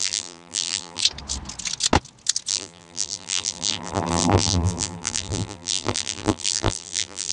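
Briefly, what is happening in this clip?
Small tools and parts clicking and rattling in rapid, irregular handling on a workbench, with some scraping.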